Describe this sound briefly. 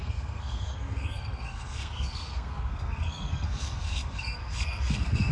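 Many birds chirping and calling from the trees beside a lake, a dense chorus of short calls throughout. Under it a low rumble comes and goes, with a few short low knocks.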